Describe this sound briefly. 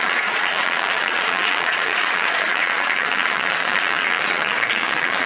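A large crowd of legislators applauding.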